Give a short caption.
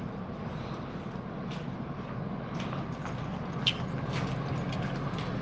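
Outdoor condensing unit of a Midea 24,000 BTU DC inverter mini-split air conditioner running, a steady low hum with fan rush.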